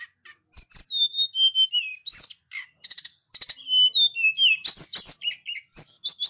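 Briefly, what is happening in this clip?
Male hill blue flycatcher (sulingan gunung) singing: a near-continuous string of high, clear whistled phrases that swoop up and down, broken by short pauses.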